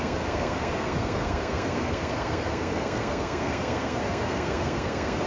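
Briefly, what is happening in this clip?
River rapids rushing over rock ledges: a steady wash of white water.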